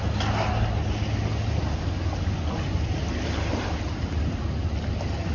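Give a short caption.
A steady low engine rumble at a boat ramp, with water and some wind noise on the microphone.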